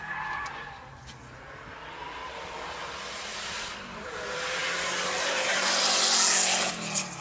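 A rally car goes past at speed, engine running hard. Its note rises as tyre noise swells to a peak about three-quarters of the way in, then the engine note drops away as it passes. The sound cuts off abruptly.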